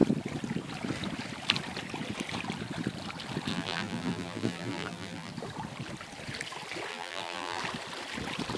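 Wind buffeting the microphone in uneven gusts, easing off about six and a half seconds in, with small waves lapping and ticking against the rocky lakeshore.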